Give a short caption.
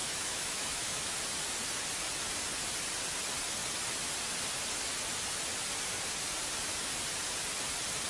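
Analog television static: a loud, steady hiss of white noise, brighter in the treble, with no change throughout.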